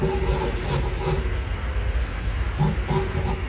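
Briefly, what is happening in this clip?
Faber-Castell pastel pencil scratching across Strathmore charcoal paper in many short hatching strokes.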